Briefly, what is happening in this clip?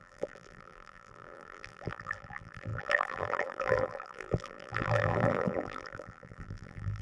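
Water heard underwater.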